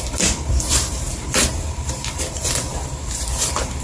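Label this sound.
slime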